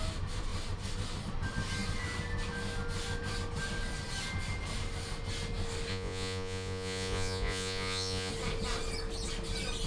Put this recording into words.
from Sanxingqiao Station to Xiangshan Station, Union train compartment